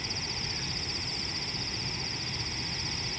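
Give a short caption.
Open-air ambience with a steady high-pitched drone and low background noise.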